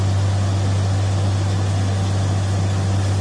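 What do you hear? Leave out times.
Borewell drilling rig and its air compressor running flat out: a steady deep engine drone under the hiss of compressed air blasting water and slurry up out of the bore hole.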